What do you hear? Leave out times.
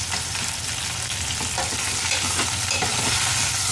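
Chopped vegetables sizzling in a hot ghee and oil tempering in an aluminium pressure cooker. A steel ladle stirring them scrapes and clicks against the pot several times.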